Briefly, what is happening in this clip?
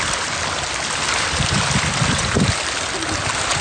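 A dense school of fish thrashing and splashing at the surface, churning the water into a continuous crackling, hissing splash.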